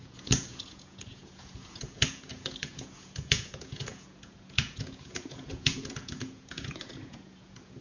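Irregular light clicks and taps of fingers working rubber bands off the clear plastic pegs of a rubber-band loom, thinning out near the end.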